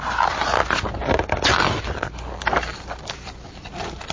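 Pages of a picture book being turned and handled: paper rustling and crinkling with sharp crackles, loudest in the first two seconds and then tapering to a few faint rustles.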